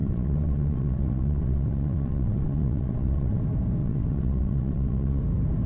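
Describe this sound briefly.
Steady, loud drone of a Boeing 737's jet engines and rushing airflow heard inside the passenger cabin as the airliner descends toward landing.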